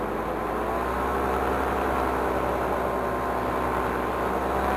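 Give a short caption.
Paramotor engine and propeller running steadily in flight, the revs rising and falling a few times.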